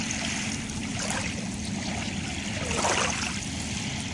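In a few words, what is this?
lake waves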